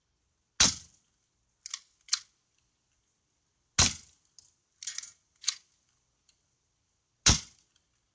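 Airsoft gun fired three times, about three and a half seconds apart, each shot a sharp crack as BBs are aimed at an old camera; fainter short clicks and knocks come between the shots.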